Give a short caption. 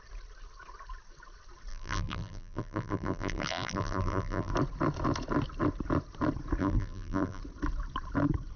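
Underwater sound of murky river water picked up by a submerged action camera: a low steady rumble with scattered faint clicks.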